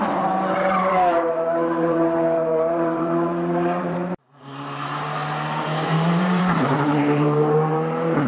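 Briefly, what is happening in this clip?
Rally cars' engines at high revs through a bend, the engine note gliding and stepping as the cars brake and change gear; several separate passes joined by abrupt cuts, the last one quieter and further off.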